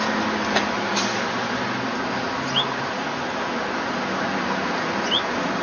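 Steady city traffic noise with a faint low hum. A small click comes under a second in, and two short high rising chirps about three and five seconds in.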